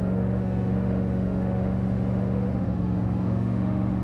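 Porsche Cayenne Turbo S's twin-turbo V8 engine running at steady revs.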